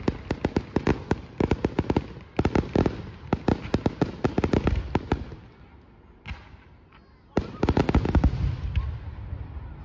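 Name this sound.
fireworks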